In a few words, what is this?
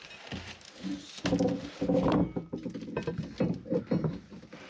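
drill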